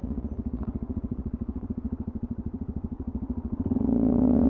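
Sinnis Terrain 125 motorcycle's single-cylinder engine running at low revs with a steady, even pulsing. About four seconds in, the noise of an oncoming car swells as it passes close by.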